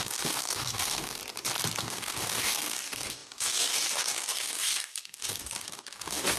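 Small plastic bags of diamond-painting drills crinkling and rustling as they are handled and packed away, pausing briefly about four and a half seconds in.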